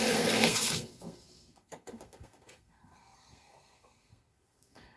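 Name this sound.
water tap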